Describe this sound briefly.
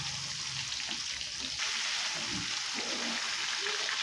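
Masala-coated snakehead fish frying in hot oil in a metal kadai: a steady hissing sizzle that starts suddenly as the fish goes into the oil. Now and then a fork clinks and scrapes against the pan as the fish is turned.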